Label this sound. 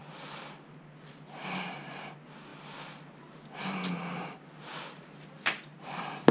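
breathing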